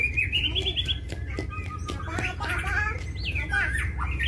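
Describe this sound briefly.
White-rumped shamas (murai batu) singing in agitated, fighting form.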